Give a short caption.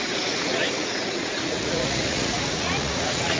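A car's engine running close by.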